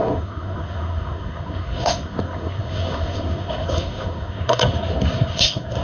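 A few sharp, short clicks over faint room tone: one about two seconds in, a small cluster near five seconds, and the loudest just before six seconds.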